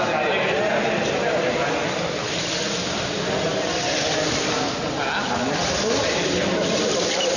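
Indistinct chatter of a group of students talking over one another in a gym hall, with no single voice standing out.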